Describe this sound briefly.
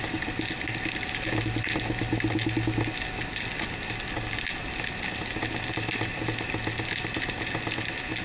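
Underwater ambience picked up by a camera in its housing: a steady hiss with scattered sharp clicks and crackles.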